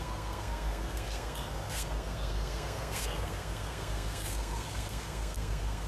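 Open wood fire crackling, with a few sharp pops spread through, over a steady low rumble.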